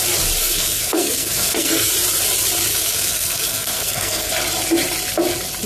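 Tomato sauce with peppers and onions sizzling steadily in a nonstick frying pan while a wooden spatula stirs it, knocking and scraping against the pan four times.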